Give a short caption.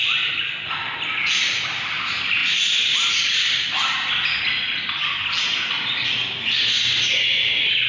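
Budgerigar chicks in the nest box giving harsh, raspy chirps one after another, overlapping, begging to be fed by the parent.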